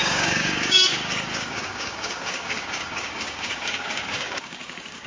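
Street traffic: motor vehicle engines running in the background, with two short sharp sounds in the first second or so. The noise drops to a quieter level after about four and a half seconds.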